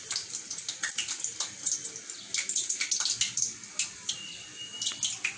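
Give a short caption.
Breaded chicken-and-potato chops deep-frying in hot oil in a kadai: a steady sizzle thick with small pops and crackles.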